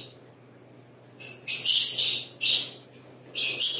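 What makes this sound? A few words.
paper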